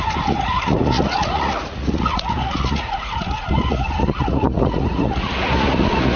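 Spinning reel being wound in to retrieve a hooked small fish, giving a wavering whirr, over heavy wind buffeting on the microphone.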